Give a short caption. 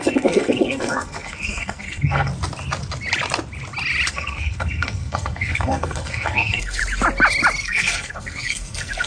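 A farmyard flock of chickens and ducks feeding on scattered grain: clucking and quacking mixed with quick runs of clicking from bills pecking at the grain.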